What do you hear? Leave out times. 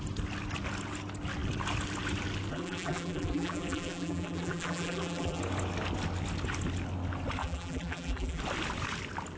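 Water splashing and sloshing.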